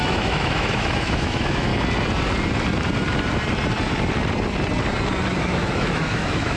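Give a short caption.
KA100 two-stroke kart engine running hard on track, its pitch rising and falling with the throttle, under heavy wind rush on the onboard microphone.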